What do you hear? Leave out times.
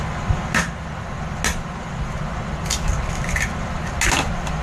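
Eggs being cracked by hand into a ceramic bowl on a steel counter: scattered sharp taps and knocks of shell, bowl and fork, over a low steady hum.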